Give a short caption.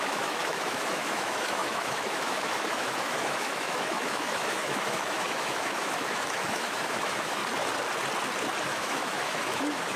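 Shallow rocky stream rushing steadily over stones.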